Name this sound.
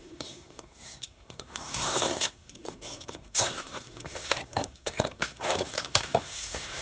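craft knife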